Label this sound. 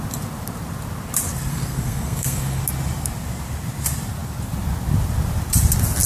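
handling noise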